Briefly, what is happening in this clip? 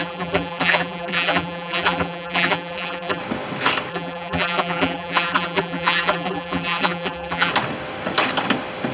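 Ratchet wrench clicking in short irregular runs as the bolts that clamp the window glass into the regulator brackets are tightened, over a faint steady hum.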